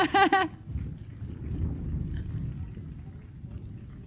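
A brief voice at the start, then a low, irregular rumbling noise with no tune or words in it.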